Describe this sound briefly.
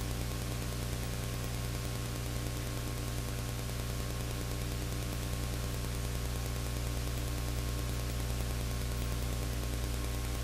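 Steady electrical mains hum with a stack of overtones under an even hiss, unchanging throughout.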